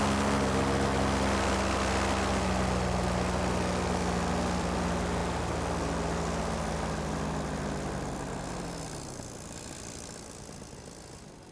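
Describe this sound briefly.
Powered paraglider engine and propeller running steadily in flight.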